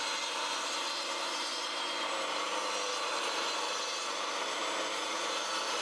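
Bosch sliding mitre saw running with its blade cutting through 18mm MDF, a steady, even saw noise.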